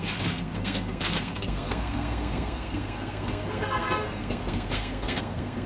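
Busy food-stall ambience: a steady low hum under several sharp knocks and clatters, with a brief pitched tone about four seconds in.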